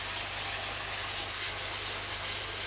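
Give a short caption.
Water circulating in koi holding tanks: a steady rush of running water over a constant low pump hum.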